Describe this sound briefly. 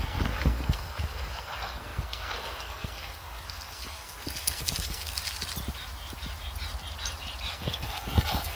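A springer spaniel splashing into a stream and swimming after a thrown ball.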